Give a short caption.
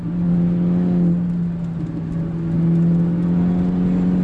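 VW Golf Mk5 GTI's turbocharged 2.0-litre four-cylinder engine heard from inside the cabin, pulling at high revs under hard acceleration. The pitch drops abruptly at upshifts a few times, with brief lifts off the throttle between them.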